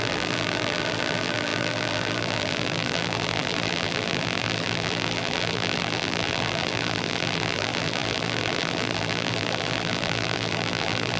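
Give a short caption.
Zund G3 flatbed cutting table running, its vacuum hold-down blower making a loud, steady noise.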